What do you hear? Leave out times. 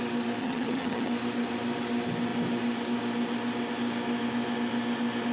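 A steady electrical or machine hum with a constant hiss, holding several fixed tones with the strongest low down. It runs unchanged throughout.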